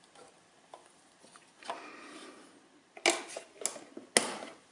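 Hinged plastic lid of a weatherproof outdoor double socket being closed and snapped shut by hand: a soft rustle of handling, then several sharp plastic clicks and knocks over the second half, the loudest a little after four seconds in.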